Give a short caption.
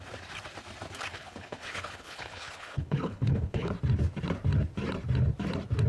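A wet cloth on a pole wiping the hot inner walls of a clay tandoor, scraping and hissing with a short pause.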